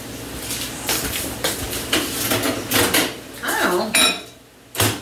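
Spoon scraping and clinking against a pot of macaroni and cheese in irregular strokes, with one sharp clank about five seconds in.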